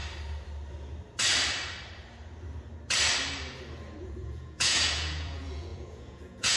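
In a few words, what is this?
gym equipment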